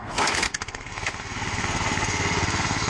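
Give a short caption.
Small lawn-tractor engine running steadily under load while pulling a heavy trailer.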